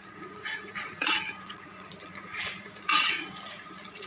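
Metal spoon knocking twice against a steel cooking pot, about two seconds apart, each with a short ring, as spoonfuls of fresh cream go into the gravy.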